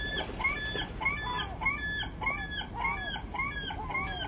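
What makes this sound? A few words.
gull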